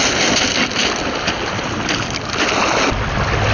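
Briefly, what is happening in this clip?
Small sea waves washing on the shore, with wind on the microphone, the sound changing abruptly between shots.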